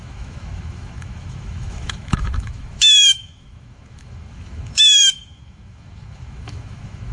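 Blue jay giving two loud, harsh jay calls about two seconds apart, each about a third of a second long. A short thump comes just before, as the bird lands on the wooden platform feeder, over a low patter of rain on the camera.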